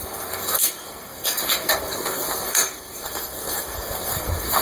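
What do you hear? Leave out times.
A few sharp metallic clicks and knocks from the diamond trommel's screen drum and its fittings being handled.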